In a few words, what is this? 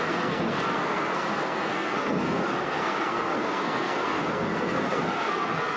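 freight train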